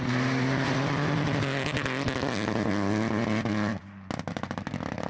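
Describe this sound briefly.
Rally cars driven flat out one after another, engines revving hard with the pitch rising and falling through gear changes and lifts.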